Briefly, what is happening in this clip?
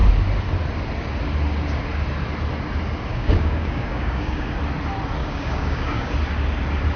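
Steady low rumble of road traffic and idling vehicles along an airport terminal's departure curb, with faint voices in the background.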